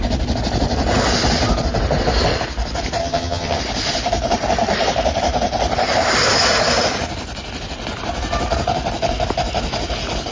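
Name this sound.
pencil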